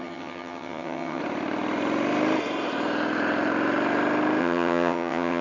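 Yamaha Virago 750's V-twin engine accelerating away, its pitch climbing and growing louder. It shifts up about two and a half seconds in and again near the end, each shift a brief dip before the climb resumes.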